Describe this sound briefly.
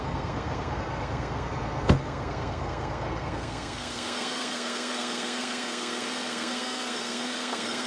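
Turbocharged Mack Thermodyne diesel engine of a 1965 Mack B61 dump truck idling steadily.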